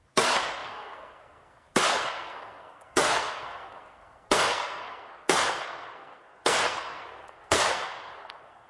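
Argentine Sistema Colt Model 1927 .45 ACP pistol firing seven shots at a slow, steady pace, roughly one a second. Each shot is followed by an echo that dies away.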